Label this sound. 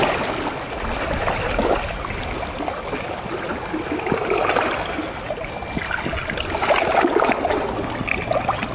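waves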